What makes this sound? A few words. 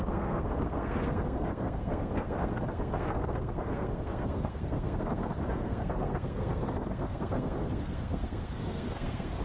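wind noise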